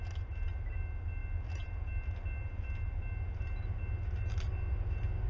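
Diesel-powered freight train approaching in the distance: a low steady rumble growing slightly louder, with a faint steady high-pitched whine over it and a few brief high ticks.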